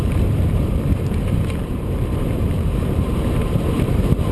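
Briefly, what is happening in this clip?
Wind buffeting the microphone of a camera on a moving mountain bike, a steady low rumble, mixed with the bike rolling and rattling over a dry dirt singletrack.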